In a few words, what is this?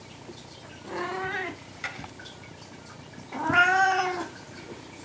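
cat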